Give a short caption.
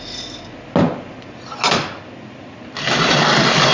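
Cast-iron hand-crank coffee grinder: two sharp clicks.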